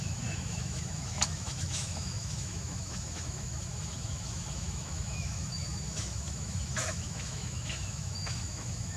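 Steady high-pitched drone of insects over a low, even background rumble, with a few short faint chirps and several sharp clicks.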